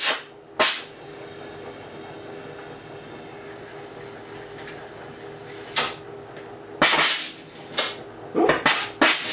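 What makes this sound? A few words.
gas torch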